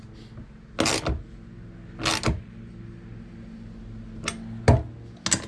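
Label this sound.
ratchet wrench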